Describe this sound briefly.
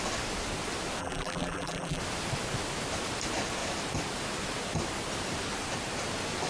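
Paintball markers firing.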